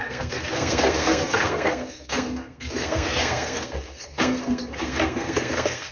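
Polystyrene packing chips and plastic containers rustling and knocking as a shipping box is unpacked by hand, with a few short low hoots in the background.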